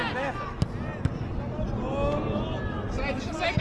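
Sharp knocks of a football being kicked on the pitch, two close together about a second in and one near the end, over players' distant shouting.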